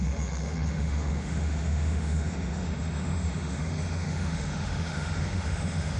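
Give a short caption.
Bell 430 helicopter's twin turboshaft engines spooling up during start, a whine rising slowly and steadily in pitch over a low rumble as the main rotor turns at low speed.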